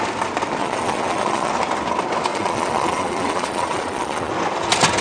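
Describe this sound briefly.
A flat trolley loaded with stacked white chairs rolling over stone paving, its wheels and the chairs rattling steadily.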